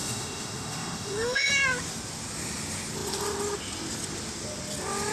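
Kitten meowing four times in short, arching calls, the loudest about one and a half seconds in and a fainter, lower one a little past the middle.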